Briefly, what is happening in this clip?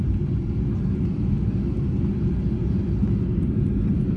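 Boeing 737 heard from inside the cabin: a loud, steady low rumble of the engines and airframe, with a faint steady engine whine above it.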